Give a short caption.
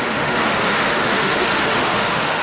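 Small waves breaking and washing up on a sandy beach.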